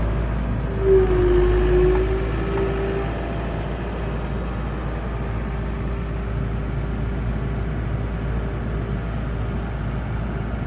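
New Holland skid steer's diesel engine running as the machine drives forward, with a steady whine over a low rumble. The whine briefly gets louder and dips in pitch about a second in, then holds steady.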